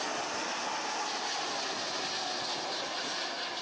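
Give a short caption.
Airbus A330 jet airliner passing low on landing approach with gear down.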